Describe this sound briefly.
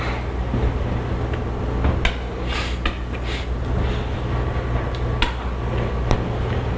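Chalk on a blackboard: a handful of sharp taps and brief scrapes as a word is circled, over a steady low room hum.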